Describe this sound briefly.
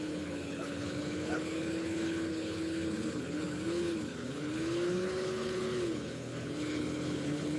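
Suzuki Jimny's engine revving up and down again and again as the 4x4 labours through deep mud.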